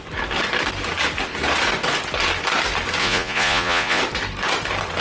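Several people crunching and chewing crisp pea crackers: a dense, irregular run of crackly crunches.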